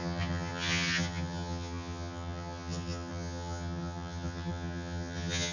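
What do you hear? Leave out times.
Steady low rumble with scattered light clicks and taps from hands working a hook free of a largemouth bass.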